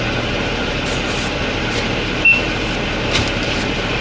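Steady hum of an idling vehicle heard from inside its cabin, with a short high beep about two and a half seconds in and a faint click about a second later.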